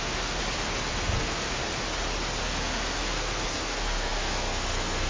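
Steady, even hiss of camera microphone noise, with a faint low bump about a second in.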